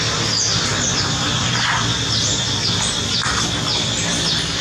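Outdoor ambience: small birds giving short, high, falling chirps again and again over a steady insect drone and a low hum. A couple of short sharp clicks stand out, the loudest about three and a half seconds in.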